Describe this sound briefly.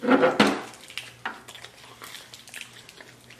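Close-miked eating sounds: chewing, lip-smacking and the small crackles and clicks of biting into crispy fried chicken wings.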